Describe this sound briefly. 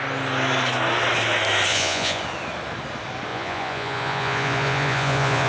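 Car engine revving hard while the car drifts on snow. The pitch climbs and drops back repeatedly.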